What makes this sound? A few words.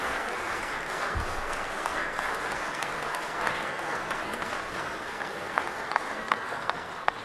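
audience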